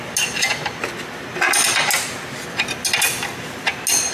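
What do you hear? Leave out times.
A ratcheting wrench clicking in short runs as it turns the bolt of a bushing press tool.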